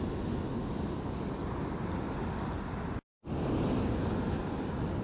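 Ocean surf washing over rocks, with wind buffeting the microphone as a steady low rumble. The sound cuts out completely for a moment about halfway through.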